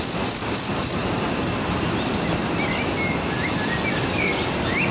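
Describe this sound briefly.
Insects chirping in short, high-pitched trains over faint outdoor hiss.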